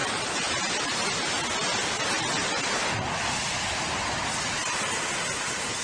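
Pressure-fed liquid-oxygen/kerosene rocket engine (USC's 10 kN Balerion) firing on a test stand: a loud, steady roar of rushing noise, with a faint rising whistle near the end. The flange joining the nozzle to the combustion chamber has failed, and the hot gases escape as a fireball instead of going through the nozzle.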